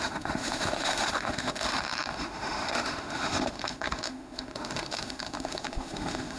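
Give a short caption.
Thin plastic food packaging crinkling and crackling as a bento tray, its lid and small condiment packets are handled.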